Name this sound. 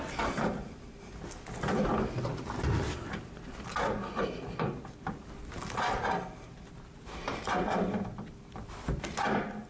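hand seamer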